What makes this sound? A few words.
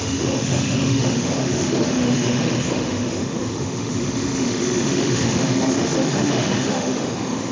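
train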